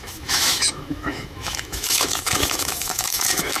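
Foil wrapper of a Panini Prizm retail trading-card pack crinkling and tearing open by hand, a quick run of crackles from about halfway through. A brief soft rustle comes before it.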